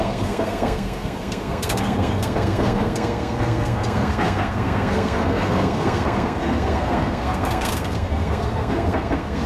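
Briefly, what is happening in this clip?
Tosaden streetcar running along street track, heard from inside the car: a steady rumble of wheels and motor.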